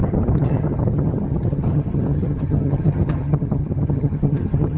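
Mountain coaster sled rolling along its steel rails, a steady rumble with many small rattles and knocks, with wind on the microphone.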